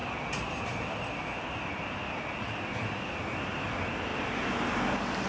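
Bombardier CR4000 tram approaching on street track, its running noise growing louder in the last few seconds amid steady street noise. A high wavering tone sounds through the first half.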